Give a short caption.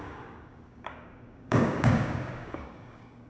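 Claw hammer driving finish nails into a pre-drilled oak threshold laid on a wood floor.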